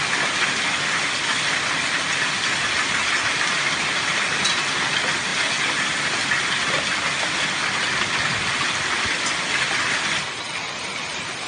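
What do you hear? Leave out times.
Hailstorm: a dense, steady hiss of hailstones and rain pelting the ground.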